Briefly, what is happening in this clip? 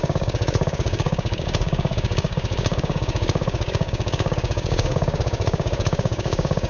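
Briggs & Stratton 6.5 hp Intek OHV single-cylinder engine running under load as the mini bike rides along.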